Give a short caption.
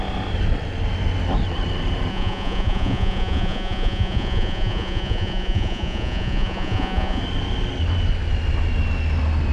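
Triumph Tiger 800's three-cylinder engine running at road speed under heavy wind rush on the rider's camera, with the engine note climbing in revs a couple of times under acceleration. A steady high whistle wavers in pitch over it.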